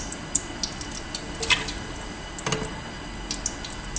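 Cooking oil poured from a plastic bottle into a spoon over a pot: faint drips and small ticks, with two slightly louder clicks about a second apart in the middle.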